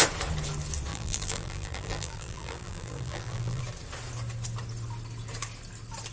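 Soft rustling and light pattering of a cloth cage liner being smoothed by hand over the floor of a wire-grid cage, over a low hum. A sharp click comes right at the start.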